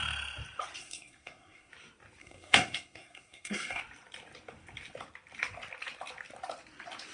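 Soapy water sloshing and splashing in a plastic bucket as hands wash a puppy: irregular swishes and splashes, the loudest a sharp one about two and a half seconds in.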